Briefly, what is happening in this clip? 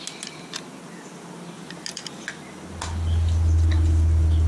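Glitter slime mixed with beads being squished and stretched by hand in a plastic tub: irregular crackling and squishing.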